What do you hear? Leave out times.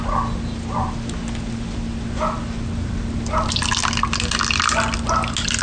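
Chayote juice being poured from a pitcher into glasses packed with ice, the liquid splashing and trickling over the cubes with small clicks of ice.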